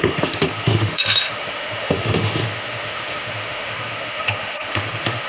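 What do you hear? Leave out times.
Pieces of fresh coconut are dropped by hand into a mixer-grinder jar, making a run of light knocks and clinks against the jar.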